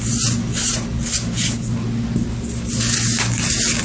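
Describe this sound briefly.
Dried baking soda crumbled and squeezed between the fingers: faint, soft, gritty crunching and rustling in two spells of quick crackles.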